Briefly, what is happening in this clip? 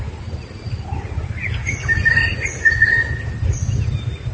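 Outdoor ambience of birds chirping in short repeated calls over a steady low rumble.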